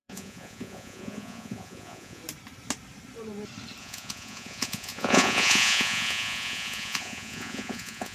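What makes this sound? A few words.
frying food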